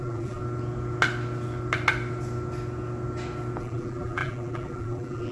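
Fingertips dabbing acrylic paint onto a stretched canvas: a handful of sharp taps, two in quick succession about one and a half seconds in, over a steady background hum.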